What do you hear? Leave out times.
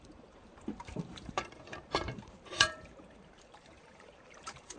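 Lake water lapping and trickling against shore rocks, with a few sharp metallic knocks from the cast-iron Dutch oven and its lid.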